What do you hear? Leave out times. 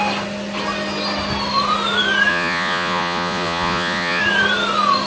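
Stepper motors of a CNC gantry machine driving its axes along ball screws.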